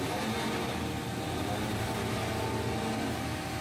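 Steady low hum of a car engine running.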